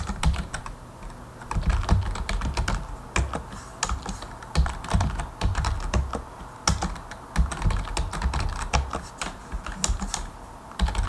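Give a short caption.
Typing on a computer keyboard: runs of quick key clicks with brief pauses between them.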